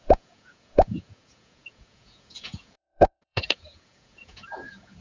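Short, identical pops, each a quick upward-gliding 'bloop', three times: just after the start, about a second in and a little past three seconds, followed by two fainter clicks. Alert tones of a voice-chat room app as new chat messages and gifts arrive.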